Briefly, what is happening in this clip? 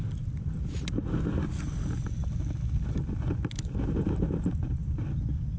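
Low rumble of wind and handling noise on the microphone.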